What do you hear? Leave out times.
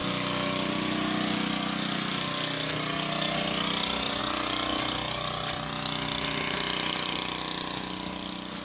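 A small engine running steadily with a low hum, fading gradually as it gets farther away.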